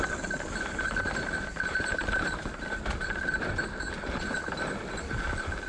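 Mountain bike rolling fast over a rough dirt trail: a low rumble of tyres and wind with many small rattles and knocks from the bike. A steady high-pitched drone runs underneath.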